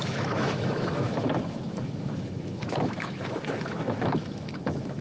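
Water splashing and lapping around a small paddled boat moving across a lake, with a few louder splashes and steady wind noise on the microphone.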